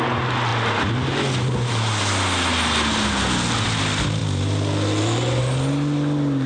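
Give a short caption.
Porsche 911 GT2 RS's twin-turbo flat-six at full race pace, heard from the roadside, its pitch climbing through the gears and dropping on lifts and shifts.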